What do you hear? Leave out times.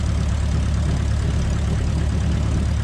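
A Cub light aircraft's piston engine and propeller running steadily at idle while the plane taxis, heard from inside the cockpit.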